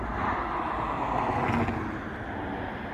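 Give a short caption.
Road traffic: cars passing the microphone over a steady low traffic rumble.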